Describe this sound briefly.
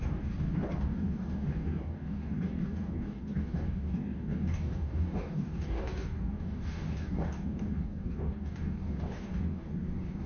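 DR1B diesel multiple unit heard from inside a passenger car while under way: a steady low rumble from the train running, with irregular clacks of the wheels over rail joints.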